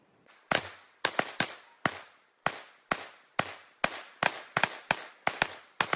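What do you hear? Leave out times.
Rapid shotgun fire.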